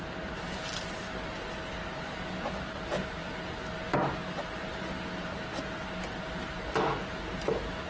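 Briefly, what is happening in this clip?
A brush dabbing and spreading thick black paste on rusty bayonet steel, with a few sharp taps and clicks as it knocks the metal.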